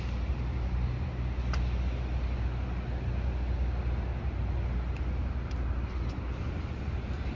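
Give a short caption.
City street traffic: a steady rumble of passing cars and other road vehicles.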